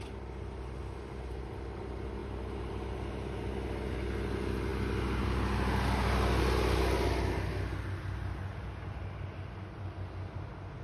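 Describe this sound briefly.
A procession of tractors driving past one after another, their engines running steadily.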